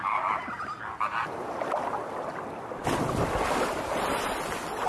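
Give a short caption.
A flamingo colony honking: many short, goose-like calls overlapping.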